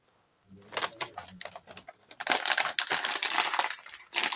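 Plastic snack bag crinkling and rustling as a hand rummages inside it for pieces, a dense crackle that starts about a second in and grows thicker about halfway through.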